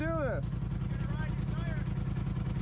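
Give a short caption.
Polaris RZR Turbo side-by-side's engine running low and steady while it crawls over rocks, its note shifting abruptly a few times, with short bursts of voices over it.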